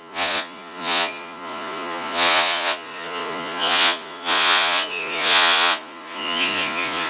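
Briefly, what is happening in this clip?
Stick welder arc laying tack welds on steel.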